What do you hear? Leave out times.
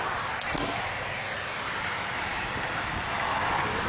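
Expressway traffic, cars passing at speed below.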